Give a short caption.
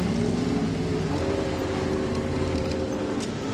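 Race car engines (a Porsche 935 and GT3 race cars) running at low speed as the cars drive slowly past one after another, with throttle blips that make the pitch rise and fall.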